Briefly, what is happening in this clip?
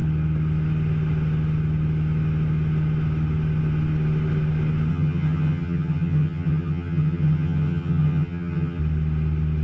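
Piper PA-30 Twin Comanche's two four-cylinder Lycoming piston engines and propellers droning steadily in flight, heard inside the cabin. The deepest tone wavers briefly a few times.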